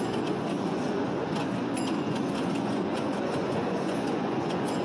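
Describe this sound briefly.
Antique pinball machine in play: a steady rattling rumble with scattered sharp mechanical clicks, a few of them ringing briefly.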